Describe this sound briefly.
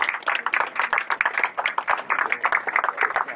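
Audience applauding: many hands clapping unevenly and continuously as the mural is uncovered.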